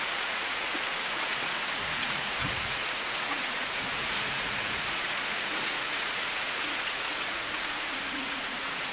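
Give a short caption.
Steady, even hiss of outdoor field background noise, with a few faint clicks.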